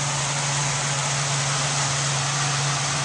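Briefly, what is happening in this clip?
A boat's motor running steadily underway.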